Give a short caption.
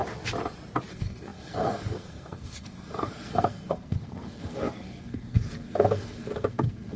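Right front disc brake of a 1999 Honda Civic groaning as the spinning wheel is held lightly by the brakes.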